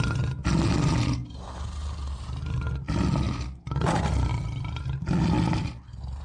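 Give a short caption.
A lion roaring in a long bout.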